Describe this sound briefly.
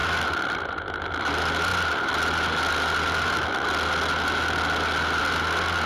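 Gas string trimmer (weed eater) engine running at working speed while cutting grass, loud and steady with a high whine, its low engine note dipping briefly several times.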